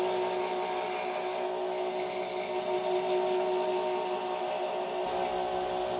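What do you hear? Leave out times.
Bench grinder running steadily with a white grinding wheel sharpening a steel blade held in a jig: a steady whine with a grinding hiss over it.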